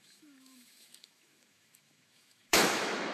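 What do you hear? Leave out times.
A single shot from a Remington 770 bolt-action rifle in .30-06.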